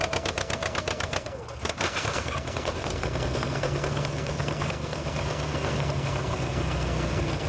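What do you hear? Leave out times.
John Deere two-cylinder tractor engine pulling a sled under full load, its exhaust popping in a rapid, even beat.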